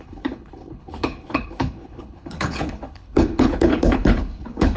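Hammer striking a Dainite rubber outsole freshly glued onto a boot's leather sole, setting the bond. Light scattered taps and handling at first, then about two-thirds of the way in, quick even blows at about five a second.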